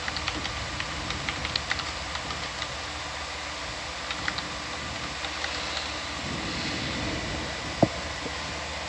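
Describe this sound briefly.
Steady electrical hum and hiss of control-room equipment.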